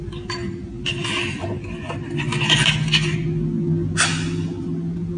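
Eggs being cracked on the rim of a stainless-steel mixing bowl: sharp taps of shell on metal with short crackles and clinks as the shells are pulled apart. The sharpest tap comes a little under four and a half seconds in. A low steady hum runs underneath.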